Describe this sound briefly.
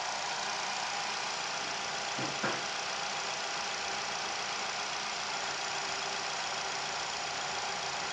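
Nissan QR25 2.5-litre four-cylinder petrol engine idling steadily.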